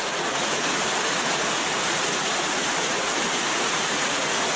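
Steady rushing of water spilling over a small canal weir.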